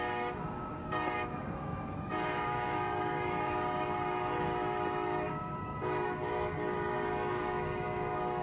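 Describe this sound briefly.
Diesel locomotive's multi-chime air horn blowing a series of long blasts with short breaks, sounded for a grade crossing. Under it, a Federal Q mechanical siren on a fire engine wails, its pitch slowly rising and falling.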